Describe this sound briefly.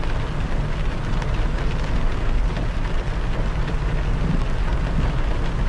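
Car driving on a rain-soaked expressway: steady tyre and road noise on the wet surface with rain, heaviest in the low rumble of the car.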